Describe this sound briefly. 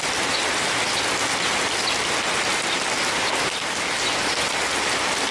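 Steady rain falling on a garden and dripping off a roof edge: a dense, even patter with many individual drop ticks.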